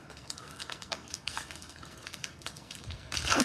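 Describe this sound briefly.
A Topps baseball card pack's wrapper being torn open and crinkled by hand.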